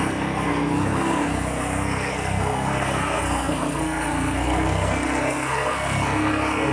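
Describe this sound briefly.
Grass chopper driven by a small stationary engine, running steadily under load as grass stalks are fed into its cutter, with a continuous shredding noise over the engine hum.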